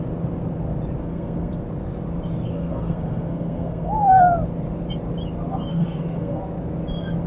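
Steady low rumble of city traffic, with one short falling bird call about halfway through and a few faint high chirps after it.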